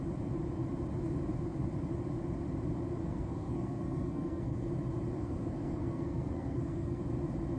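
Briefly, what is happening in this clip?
Airliner cabin noise: a steady low rumble of jet engines and rushing air, heard from inside the passenger cabin.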